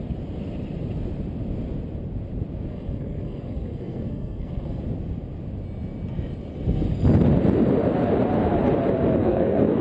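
Airflow buffeting a pole-mounted camera's microphone on a tandem paraglider in flight: a steady low rush that grows markedly louder a little past halfway through.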